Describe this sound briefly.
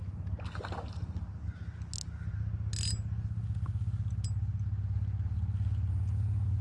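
A small fish being reeled in on an ultralight spinning reel, splashing at the surface, with scattered light clicks, over a steady low rumble.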